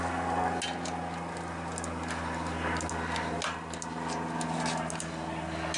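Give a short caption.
Several short metallic clinks of a torque wrench and socket being handled and set on the sump-cover bolts.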